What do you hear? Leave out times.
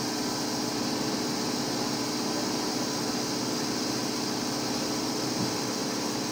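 Double-head automatic blow moulding machine running: a steady mechanical hum and hiss.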